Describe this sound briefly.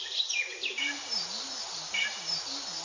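A chorus of many forest birds chirping and whistling over one another.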